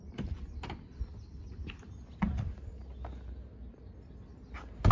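A glazed front door being opened and shut: a series of light latch clicks and knocks, then the door closing with one loud bang a little after four and a half seconds in.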